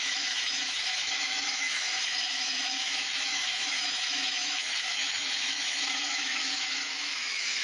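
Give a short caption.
Angle grinder with a thin cut-off disc cutting through a flat steel plate: a steady, loud, high-pitched grinding of the disc biting into the metal.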